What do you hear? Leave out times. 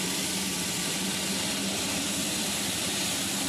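Eurocopter EC145 helicopter running on the ground with its rotors turning: a steady turbine whine from its twin turboshaft engines over the rotor's rush.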